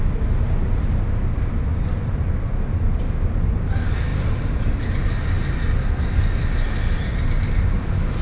SongJin 2 Park, Taipei City - in the Park
Community-park, Sitting in the park, Traffic Sound, Motorcycle sound
Binaural recordings, ( Proposal to turn up the volume )
Zoom H4n+ Soundman OKM II